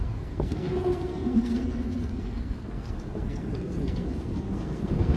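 Library reading-room ambience: a low rumble with scattered soft footsteps on a hard floor, and a faint short tone about a second in.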